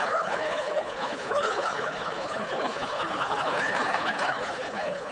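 Studio audience laughing: a sustained wave of laughter from many people, tailing off near the end.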